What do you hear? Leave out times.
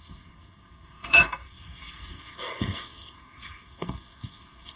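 Soft thuds, pats and rustles of bread dough being pulled apart and set down in balls on a floured oilcloth tablecloth.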